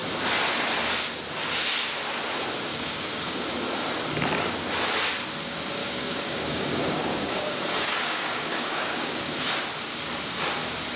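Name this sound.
pet dryer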